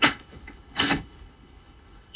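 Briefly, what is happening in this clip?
Two short clicks as the Lear Siegler ADM-31 terminal is plugged into the mains.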